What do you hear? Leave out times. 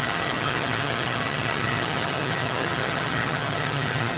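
Boeing 787-10 airliner landing, its jet engines running on approach with a low hum that slowly rises in pitch.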